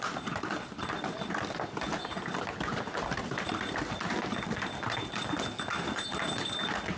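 Hooves of a string of pack donkeys clip-clopping on stone steps and paving, many irregular, overlapping hoof strikes from several animals.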